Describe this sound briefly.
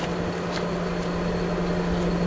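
Vehicle engine idling: a steady low hum and rumble.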